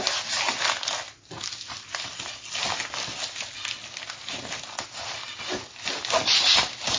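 Plastic packaging crinkling and rustling as it is handled: a string of soft, irregular crackles.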